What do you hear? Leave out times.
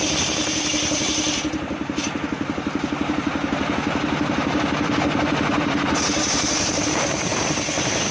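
Engine-driven homemade circular saw bench running steadily while its blade rips a coconut-wood plank lengthwise. A high, hissing cutting noise comes and goes over the engine as the wood is fed through the blade.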